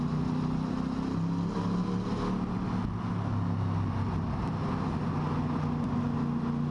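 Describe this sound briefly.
Yamaha R1 inline-four engine running through Yoshimura R77 exhaust cans with the baffles out, ridden inside a road tunnel. The engine note shifts up and down in steps with throttle.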